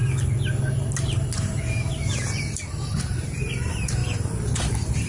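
Small birds chirping in short glides, with scattered sharp clicks and smacks from eating snails, over a steady low rumble.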